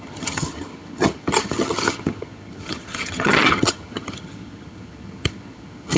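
Pages of a paper drawing book being turned and handled: a few short paper rustles and crinkles, the loudest about three seconds in and another near the end.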